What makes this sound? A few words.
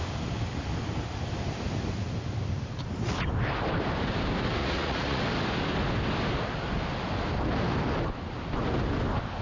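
wind noise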